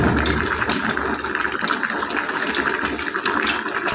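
Hotpot broth boiling on the table, a steady bubbling hiss with fine crackles.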